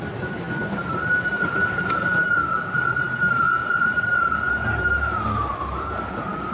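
A steady, high whistle-like tone that wavers slightly, grows louder in the middle, and dips in pitch about five and a half seconds in. A faint click comes about two seconds in.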